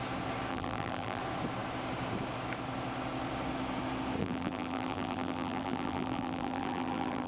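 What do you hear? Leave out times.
A large vehicle engine idling steadily, with a few faint clicks over it.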